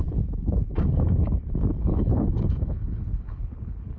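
The rear liftgate of a 2019 Chevy Equinox being unlatched and raised: a few short clicks and knocks over a steady low rumble.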